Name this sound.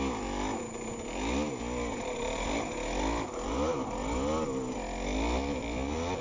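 motorcycle engine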